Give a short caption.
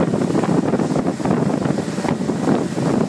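Outboard motor running steadily at towing speed, under the rush of the boat's wake and heavy wind buffeting on the microphone.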